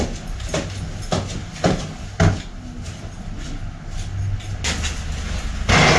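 Handling noise: a run of scattered knocks and clunks as the camera is moved and set down, over a steady low hum, then one louder scraping bump about six seconds in.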